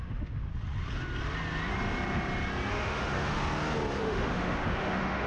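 Toyota Land Cruiser's engine revving up as the SUV accelerates through soft sand, its pitch rising and the sound growing louder from about a second in.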